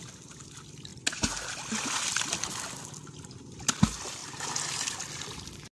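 A wooden pole plunged hard into the sea twice, about two and a half seconds apart. Each stroke is a thump followed by splashing water, as the water is pounded to drive fish into a set net.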